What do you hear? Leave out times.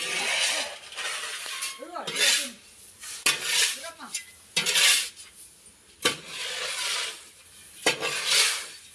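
Metal hand shovels scraping across a concrete floor and tossing a heap of mixed granular fertilizer (urea, complex and DAP), the granules hissing and rattling as they land.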